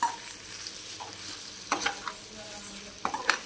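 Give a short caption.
Goat intestine (boti) with onions sizzling as it fries in oil in a steel kadai, while a perforated steel ladle stirs it, scraping and clicking against the pan at irregular moments.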